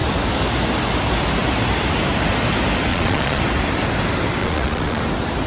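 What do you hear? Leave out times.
Water rushing steadily over a low river weir, a constant even spray of falling water.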